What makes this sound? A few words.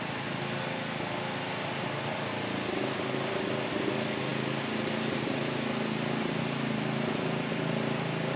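engine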